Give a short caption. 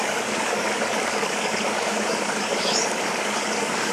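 Water running and trickling steadily, with faint bird chirps.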